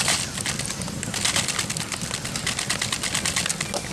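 Plastic zip-lock bag of flour crinkling and rustling as it is held open and handled, with a single sharp click near the end.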